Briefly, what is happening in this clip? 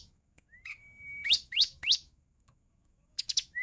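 Bar-winged prinia (ciblek) singing.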